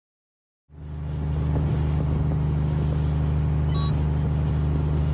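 Fishing boat under way: a steady low engine drone with the wash of water along the hull, swelling up about half a second in after a brief silence.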